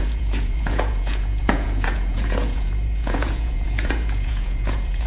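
A steel spoon stirring thick corn-and-gram-flour pakora batter in a steel bowl: irregular clicks and scrapes of metal on metal, roughly two a second, over a steady low hum.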